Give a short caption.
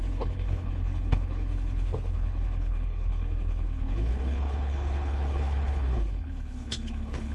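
Forklift engine idling.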